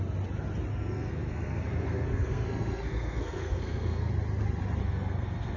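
Steady low rumble of road traffic, with cars and motorbikes moving slowly along the street.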